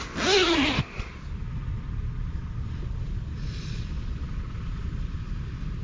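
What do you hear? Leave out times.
Steady low rumble of wind buffeting the microphone.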